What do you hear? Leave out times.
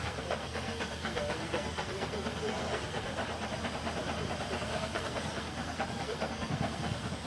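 Steady hiss of steam from a narrow-gauge steam locomotive, with people's voices faintly in the background.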